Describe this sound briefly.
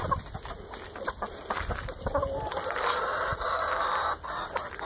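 A mixed backyard flock of chickens (Rhode Island Reds, Ameraucanas and Jersey Giants) clucking in short scattered calls.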